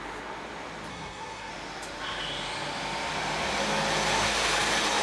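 A road vehicle passing by outside, its noise swelling to a peak near the end and then easing off.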